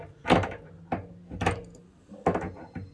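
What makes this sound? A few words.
spanner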